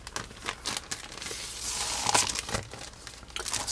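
Thin clear plastic bag crinkling and crackling as a paper catalogue is worked back into it, the crackle busiest around the middle.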